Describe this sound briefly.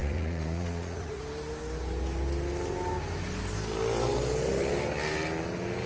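A line of cars passing one after another, each engine's pitch rising as it accelerates away, with a deep low rumble that swells and fades as each car goes by.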